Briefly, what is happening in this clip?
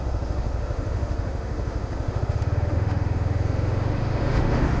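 Yamaha MT-15 motorcycle on the move, heard from the rider's position.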